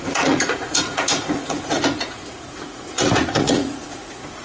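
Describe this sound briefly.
Hex key turning bolts into the frame of an elliptical trainer. Irregular metal clicks and short scrapes come as the key is turned and repositioned in the bolt heads.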